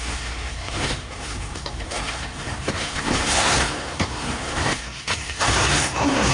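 Rustling and scraping of a fabric carry bag holding an inflatable sofa as it is handled and its top pulled open, with a louder rush of noise about three and a half seconds in.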